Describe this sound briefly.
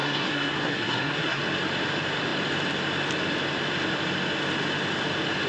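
LS MT573 tractor's diesel engine idling steadily, a constant hum that does not change in pitch.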